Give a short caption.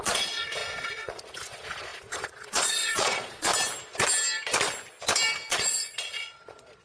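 Pistol fired in fast strings of shots.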